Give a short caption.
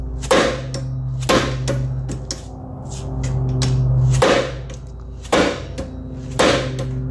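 Dead blow hammer striking the ATV's front suspension joints to knock them loose.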